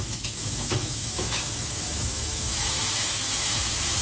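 Chopped mushrooms sizzling steadily in a frying pan, with a few light knocks in the first two seconds as canned corned beef is tipped from its tin into the pan. The sizzle grows a little louder near the end.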